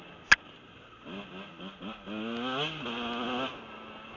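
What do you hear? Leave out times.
Husqvarna 125 dirt bike engine revving up and down over and over as the bike is ridden along a trail.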